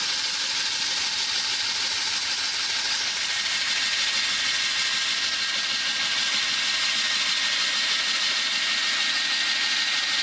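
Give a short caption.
Electric diamond core drill on a stand-mounted rig, its core bit spinning and cutting into concrete: a continuous loud motor whine with a grinding hiss, shifting slightly in tone now and then.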